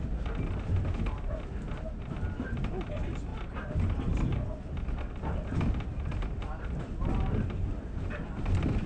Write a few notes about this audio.
Return steam train journey between Totnes and Buckfastleigh. As with the earlier journey from Buckfastleigh, there is the sound of the creaking carriage and an occasional hoot of the engines whistle. Recorded on a Zoom H5